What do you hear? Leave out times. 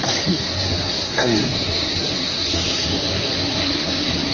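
Streamside rainforest ambience: water running and a steady high drone of forest insects.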